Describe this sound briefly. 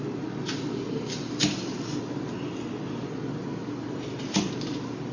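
Knife slicing strawberries on a plate, its blade giving a few sharp clicks against the plate, over a faint steady hum.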